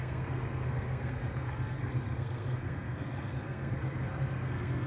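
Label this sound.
train horn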